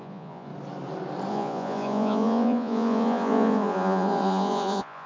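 A rallycross car's engine growing louder as the car comes closer, held at high revs, then cut off abruptly about four and a half seconds in.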